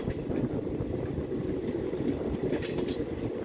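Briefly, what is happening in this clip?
Passenger train running on the track, heard from the open side of a moving coach: a steady rumble of wheels on rails with a few clicks and clacks.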